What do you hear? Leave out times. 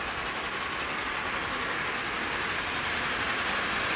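LNER A4 steam locomotive Sir Nigel Gresley approaching with a train, its running noise growing steadily louder.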